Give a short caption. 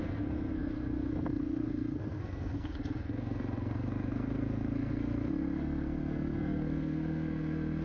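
Yamaha TT-R230 dirt bike's single-cylinder four-stroke engine running while riding.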